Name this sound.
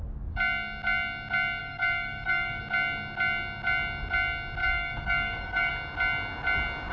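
railroad crossing bell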